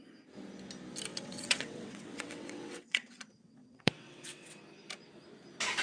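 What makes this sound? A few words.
car engine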